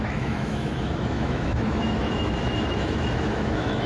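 Steady low rumble of background noise, with a single short knock a little before two seconds in.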